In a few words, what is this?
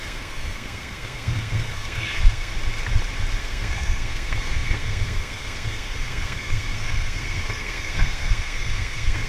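bicycle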